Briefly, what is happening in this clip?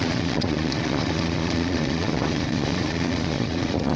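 Engine and road noise of a moving vehicle heard from on board.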